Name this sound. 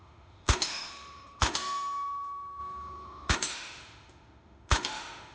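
gunshot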